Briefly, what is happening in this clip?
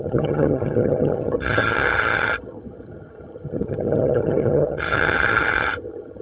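Scuba diver breathing through the regulator of a full-face mask underwater.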